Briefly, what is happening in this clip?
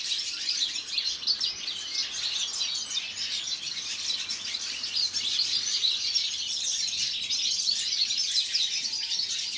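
Seven-month-old male European goldfinch singing: a long, unbroken run of fast, high twittering notes.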